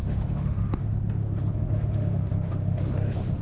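Small outboard motor on an aluminium tinny running steadily as the boat moves slowly over the water, with a light click about half a second in.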